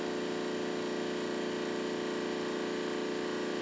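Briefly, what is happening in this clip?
1978 OOYA RE2-1300A radial arm drill press running smoothly: a steady hum of its electric motor and gearing.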